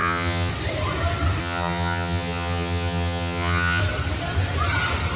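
Indoor swimming pool: steady splashing and spraying water from the pool and its water-play tower, with children's voices calling out now and then.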